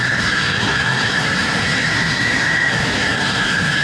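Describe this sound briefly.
B-2 Spirit bombers' turbofan jet engines whining steadily at taxi power.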